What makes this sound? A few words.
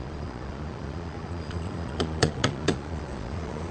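ambient noise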